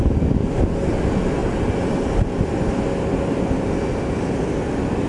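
Twin jet engines of an Airbus A330 at takeoff thrust during the takeoff roll: a steady, heavy rumble with a faint steady whine over it.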